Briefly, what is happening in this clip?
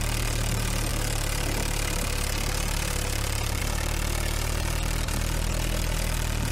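Vintage tractor engine running steadily under load as it drags a weight-transfer sled on a chain.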